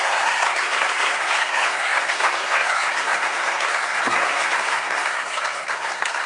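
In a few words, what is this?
applause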